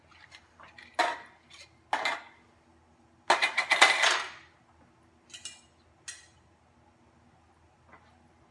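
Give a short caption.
Metal canning lids and screw bands being set down on an aluminium sheet pan among glass mason jars.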